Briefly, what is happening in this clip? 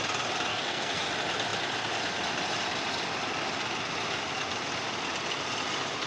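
A column of T-72-type main battle tanks driving past on asphalt: heavy diesel engines running and steel tracks clanking and rattling over the road, loud and steady.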